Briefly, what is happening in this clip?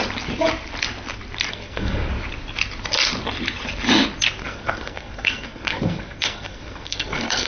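Two people eating pani puri, biting into crisp hollow puri shells filled with green spiced water and chewing them, with many short, irregular crunches.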